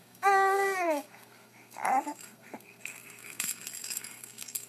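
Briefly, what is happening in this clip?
A baby babbling.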